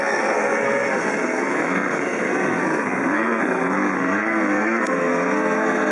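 ASP 91 four-stroke model engine of a radio-controlled P-47 Thunderbolt running in flight. From about halfway through, its pitch wavers up and down several times as the plane manoeuvres.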